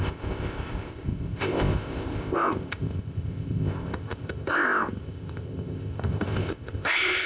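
An orange tabby cat meowing a few times: short calls about two and a half and four and a half seconds in, and a longer one near the end.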